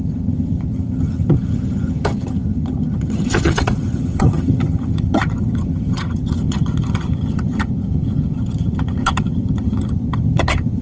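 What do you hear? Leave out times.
Car idling while stopped, a steady low engine hum heard inside the cabin.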